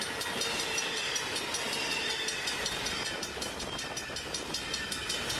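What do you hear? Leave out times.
Loaded double-stack intermodal well cars of a long freight train rolling past: a steady, loud rumble and clatter of steel wheels on the rail, with faint high squeals sliding down in pitch now and then.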